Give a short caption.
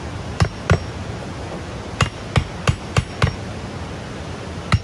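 Hatchet striking the top of a forked wooden stake, driving it into the ground: sharp wooden knocks in quick groups of two to five, about a dozen in all, some with a faint metallic ring.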